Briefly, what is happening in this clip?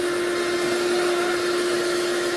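Shop vac running steadily, pulling air through a Dust Deputy cyclone dust separator: a constant motor whine over an even rush of air.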